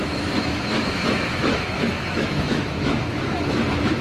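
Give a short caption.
Heritage-railway passenger coaches rolling past along a platform, their wheels clattering over the rail joints in a steady run of rail noise.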